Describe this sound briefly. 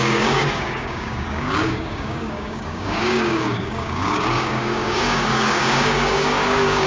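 Monster truck's supercharged engine revving hard: its pitch falls away and rises again several times.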